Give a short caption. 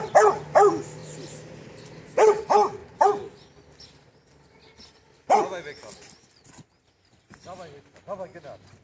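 Pit bull barking in quick runs of three or four barks, about five runs with pauses between.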